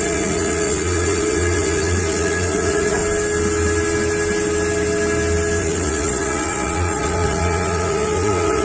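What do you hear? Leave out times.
CNC engraving machine spindle running steadily while it cuts into a metal plate under coolant. It makes an even hum with several held tones.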